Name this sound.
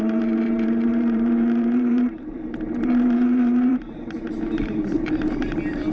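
electric motor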